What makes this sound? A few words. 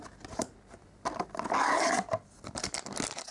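foil wrapper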